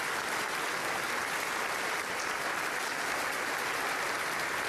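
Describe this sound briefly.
Large audience applauding steadily in a standing ovation.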